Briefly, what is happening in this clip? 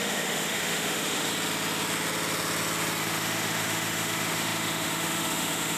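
Mitsubishi 6D40 six-cylinder diesel engine, coupled to an HC135 marine gearbox, running on a stand with a steady, even hum.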